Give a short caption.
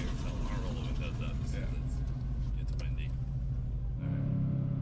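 Whipple-supercharged Coyote V8 of a Ford F-150 running steadily as the truck drives, heard from inside the cab, with short bits of voice and laughter over it.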